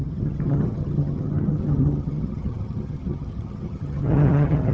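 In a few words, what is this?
thunderstorm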